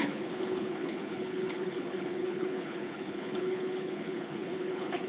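Steady whirring hum of a kitchen fan, with a few faint clicks of chopsticks against the pan as vermicelli and fuzzy melon are stirred.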